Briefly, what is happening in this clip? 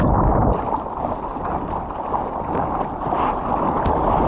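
Water rushing past a surfboard riding a small wave, with wind buffeting the board-level camera microphone.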